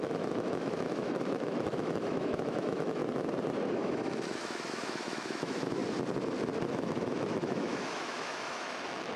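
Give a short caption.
A cake firework (a battery of pre-loaded tubes) firing a dense, rapid, continuous barrage of shots and crackling bursts.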